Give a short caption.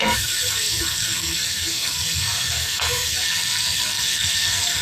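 Diced bacon sizzling as it fries in melted butter in a pot, with a wooden spatula stirring it and knocking against the pot now and then in irregular clicks.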